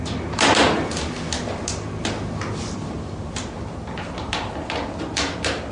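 Paper sheet of a vinyl decal, its backing removed, being handled and pressed against a glass door: scattered short clicks and crinkles, the loudest a sharp crackle just under half a second in.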